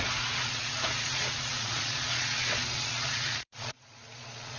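Pork pieces sizzling in hot oil in a steel wok, stirred with a wooden spatula. The sizzle cuts out abruptly nearly four seconds in, then fades back up.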